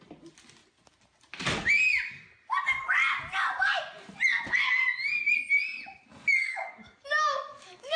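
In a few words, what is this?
girl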